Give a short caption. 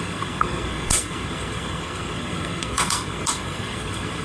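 Sharp plastic clicks from handling a partly disassembled cordless drill's plastic housing.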